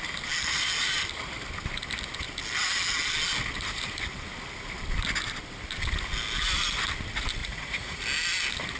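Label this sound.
water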